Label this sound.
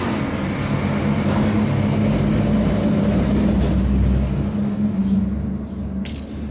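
pastry handling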